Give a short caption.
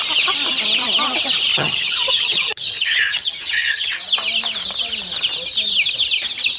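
A flock of native country chickens: many young birds peeping continuously in short high chirps.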